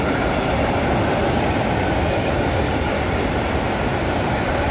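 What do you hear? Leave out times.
Long freight train of open goods wagons rolling past.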